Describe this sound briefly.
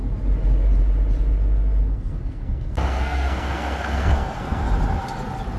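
A car driving, with a steady low road and engine rumble.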